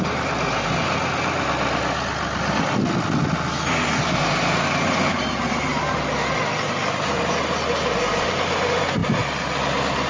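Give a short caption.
Tractor engine running steadily while a front loader handles large square straw bales, with scattered knocks and thumps through the first part. Later the running sound turns steadier and a little louder.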